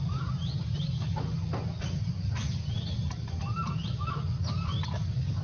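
Short high animal chirps and squeaks, repeated many times with rising and arching pitch, over a steady low rumble, with a few sharp clicks.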